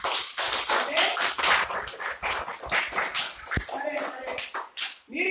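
A group of children clapping their hands, with a few voices over it; the clapping stops about three seconds in, and children's voices take over near the end.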